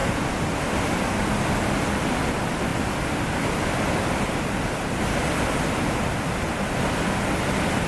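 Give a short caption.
White water of the Nile rushing through Murchison Falls and its rapids: a steady, unbroken rush of water.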